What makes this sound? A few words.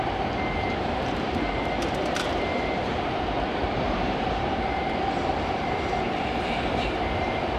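reversing alarm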